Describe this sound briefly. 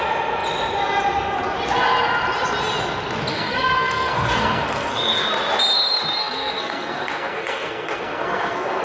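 Handball game in a sports hall: the ball bouncing on the floor amid high-pitched shouts and calls from young players and onlookers, echoing in the hall.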